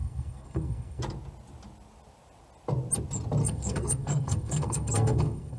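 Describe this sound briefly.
1978 Chevy K30 truck engine running after a cold start.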